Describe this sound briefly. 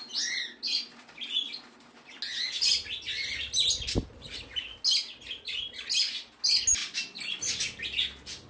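A room full of pet birds (budgies, cockatiels and other small parrots) chirping and squawking all at once in dense, overlapping calls, with some wing flapping. A steady low hum runs underneath.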